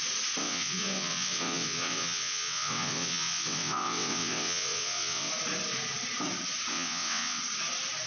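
Chicken pieces sizzling as they fry in masala in a wok on a gas burner, with a wooden spatula stirring and scraping against the pan, and a sharper knock about three and a half seconds in.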